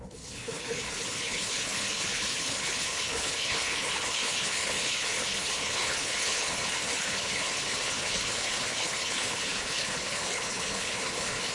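Strips of raw beef sizzling in hot oil in a pot: the hiss starts abruptly as the meat goes in, swells over the first second or two, then holds steady and loud.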